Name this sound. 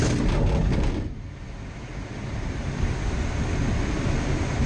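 glider airflow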